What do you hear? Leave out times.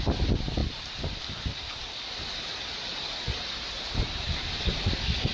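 Heavy rain falling as a steady hiss.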